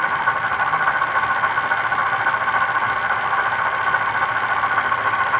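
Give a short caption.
Sound decoder of a Rivarossi H0 Chapelon 4-6-2 model steam locomotive playing a steady steam running sound through its small speaker, with the model's mechanism running on a rolling-road test stand.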